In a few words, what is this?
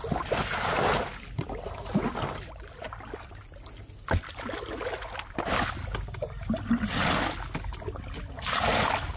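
water splashing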